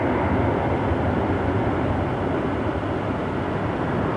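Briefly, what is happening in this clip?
Jet noise from a Boeing 747's four engines at climb power as it pulls away after a touch-and-go: a loud, even rush that eases slightly.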